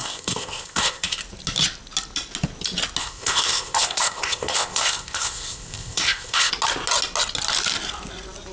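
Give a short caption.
Metal spoons scraping and clicking against paper plates in quick, irregular strokes, scooping up ghugni (spiced yellow pea curry), mixed with close-miked eating sounds.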